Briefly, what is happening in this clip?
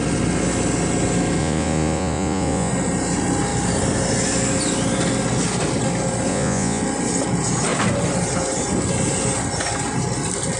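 Tata Hitachi excavator's diesel engine running steadily under digging load, with a steady whine over it and scattered knocks and clatter as soil and stones are scooped and dumped into a tractor trailer.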